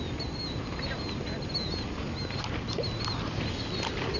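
A bird singing a run of short, high, repeated chirps over steady outdoor background noise, with a few sharp clicks near the middle.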